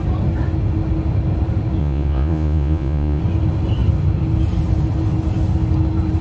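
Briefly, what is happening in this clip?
Electric passenger train running, heard from inside the carriage: a steady rumble of the wheels on the track with a constant hum.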